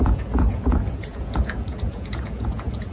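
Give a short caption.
A cat chewing wet food from a plastic bowl.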